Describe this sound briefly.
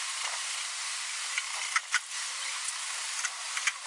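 Steady hiss with short, sharp clicks and knocks scattered through it.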